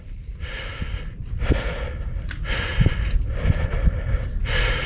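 A person breathing close to the microphone, about one breath a second, over a low rumble with a few soft knocks.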